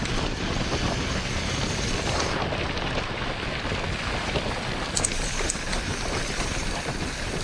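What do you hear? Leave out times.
Wind buffeting the microphone of a bike-mounted camera on a fast mountain-bike descent, with tyre rumble and small rattles from the bike on the rough dirt road.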